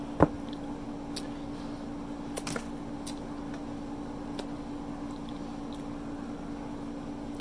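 Close-up eating sounds: scattered wet mouth clicks and smacks while chewing, one sharper click about half a second in. A steady low hum runs underneath.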